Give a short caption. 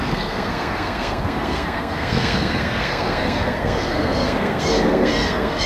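Birds calling and chirping over a steady outdoor background noise.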